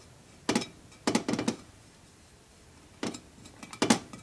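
About six light, irregular knocks and clicks from an aluminium engine cam cover being handled and shifted on a metal workbench.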